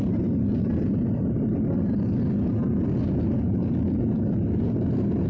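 Steady low rumble of a city bus heard from inside the passenger cabin, with a few faint clicks.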